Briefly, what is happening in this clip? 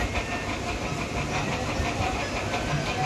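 Steady machine-like hum and hiss with a few soft knocks.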